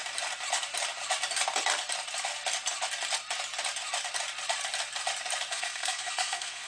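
Toy dog coin bank's small electric motor and plastic gears whirring with a fine, rapid rattle as the dog lowers its head into the bowl and scoops up a coin. The weight of the coin in the bowl set the mechanism running.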